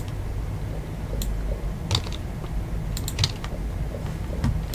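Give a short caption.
Computer keyboard keys clicking: a few scattered presses.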